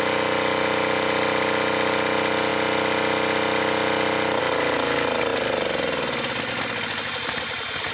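Acme ADX 740 two-cylinder diesel engine running flat out at a steady speed, then about four and a half seconds in it slows, its pitch falling as it winds down toward a stop. It is stuck at full throttle and running rough, rich and smoky; the owner thinks the throttle linkage to the injector pumps has come disconnected.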